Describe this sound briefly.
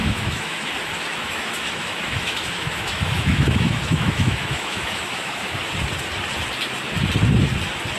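Heavy rain falling steadily on wet ground and puddles.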